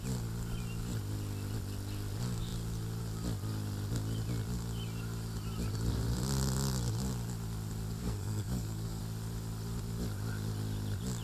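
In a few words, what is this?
hummingbird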